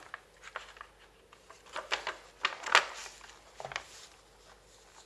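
Paper pages of a handmade journal being turned and handled: scattered soft rustles and crisp crackles, the sharpest about three seconds in.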